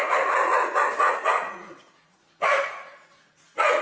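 A dog barking: a quick run of barks lasting about a second and a half, then two single barks, the last near the end.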